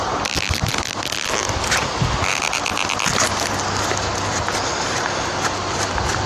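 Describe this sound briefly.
Crackling, scraping handling noise and footsteps from someone walking with a handheld phone.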